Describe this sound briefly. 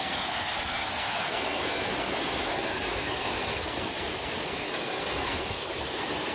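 Tall waterfall, about 50 m high, falling onto rocks and into a pool: steady, dense rushing of water.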